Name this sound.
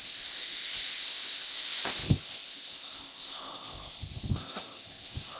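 hiss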